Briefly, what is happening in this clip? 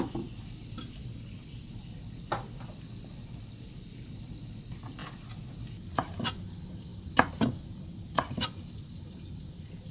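Steady high-pitched chirring of insects, with about fifteen short clinks and knocks of things being handled scattered through it.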